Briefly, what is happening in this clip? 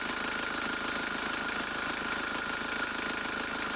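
Clicks and rattles of a ratchet and spanner working the bolts of a Ford Transit front brake caliper.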